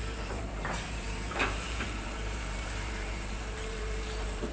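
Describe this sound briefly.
Hitachi 120 hydraulic excavator's diesel engine running steadily under digging load, heard from the operator's cab, with a hydraulic whine that rises and falls as the boom and bucket move. A few sharp clunks from the bucket and linkage come through at intervals.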